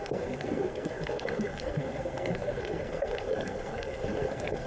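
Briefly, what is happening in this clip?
Underwater water noise heard by a submerged camera.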